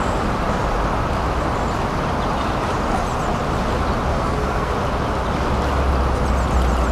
Woodin's Way, Oxford - on bridge over Castle Mill Stream
sound of water and city ambience heard on bridge over Castle Mill Stream
(Sony PCM D50)
Oxford, Oxfordshire, UK, 12 March 2014, 13:05